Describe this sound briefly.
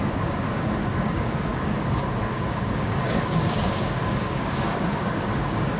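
Car driving at steady speed, heard from inside the cabin: continuous road and tyre noise with a strong low rumble.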